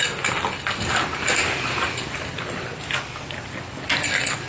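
Toy poodle eating dry dog food from its bowl: faint, scattered crunches and clicks of kibble against the bowl, coming a little closer together near the end.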